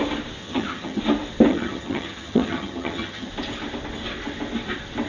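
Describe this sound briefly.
Minced garlic frying gently in oil in a wok: a faint sizzle with scattered crackles, and the scrape and tap of a metal spatula stirring it.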